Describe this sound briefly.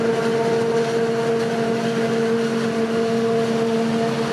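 Claas Jaguar 860 forage harvester chopping maize and blowing it into a trailer, with a John Deere tractor running alongside: a steady machine drone with a constant hum and a noisy rush of chopped crop. It starts abruptly just after the opening.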